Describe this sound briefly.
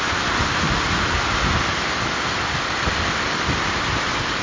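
Heavy tropical downpour: a steady, dense hiss of rain pouring onto the corrugated metal roof overhead and the surrounding vegetation.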